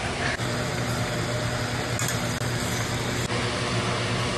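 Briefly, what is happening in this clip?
A steady machine hum, like a fan or kitchen appliance running.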